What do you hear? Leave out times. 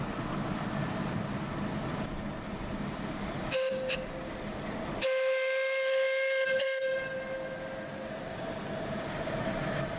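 One-foot gauge 0-4-2 steam locomotive running on a test run after a slide-valve repair, with a steady chuffing rush of noise from the engine. Its whistle sounds in short blasts.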